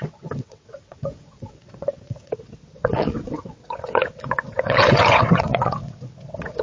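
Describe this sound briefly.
Water movement heard through an underwater camera: scattered small clicks and knocks.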